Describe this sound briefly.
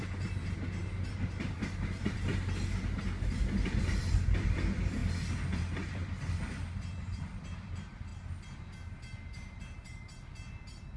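Passenger train passing a grade crossing, its wheels clattering steadily over the rail joints.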